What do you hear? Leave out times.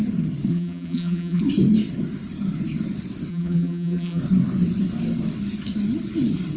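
Low, indistinct murmur of voices in a hall.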